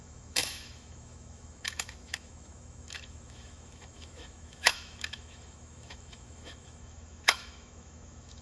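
A Legacy 1000 air rifle fires once about half a second in, followed by a few light clicks and then two sharp snaps, typical of the gun being handled and cocked for the next shot. Insects chirp steadily and faintly underneath.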